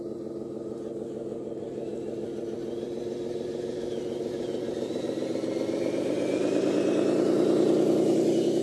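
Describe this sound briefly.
Scale RC dump truck's onboard sound module playing a simulated diesel engine, revving up and down as the truck drives.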